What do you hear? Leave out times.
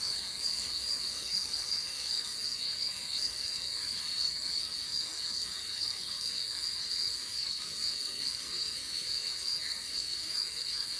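Insects trilling in a steady, high-pitched chorus that does not let up.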